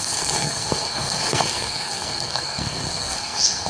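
Bare feet treading softly in loose dug soil, with one sharp click about one and a half seconds in, over a steady high-pitched trill of night insects.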